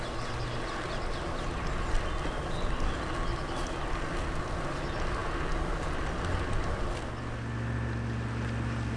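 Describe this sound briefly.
Bicycle riding over asphalt: uneven tyre-rolling and wind noise with a few sharp rattles and clicks from the bike.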